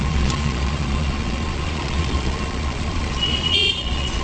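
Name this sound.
traffic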